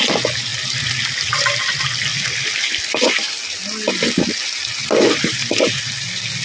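Spicy chicken curry sizzling in a metal kadai as chicken pieces are stirred into it. A steel spoon scrapes and clinks against the pan several times.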